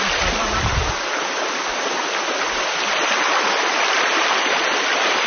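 Shallow stream flowing over gravel: a steady rushing of water, with a brief low rumble about half a second in.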